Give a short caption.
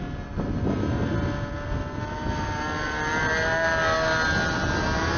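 Two-stroke engine of a model Tiger Moth biplane flying past.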